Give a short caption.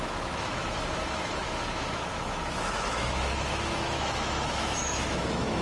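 The International 7400 bucket truck's DT466 six-cylinder diesel engine running steadily.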